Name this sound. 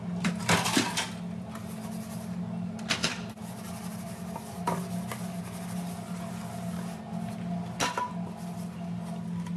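dishes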